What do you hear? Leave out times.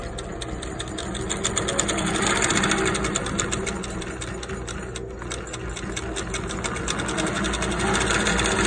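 Long-arm quilting machine stitching through the layers of a quilt: a fast, even run of needle strokes that grows louder and softer by turns as its stitching speed changes.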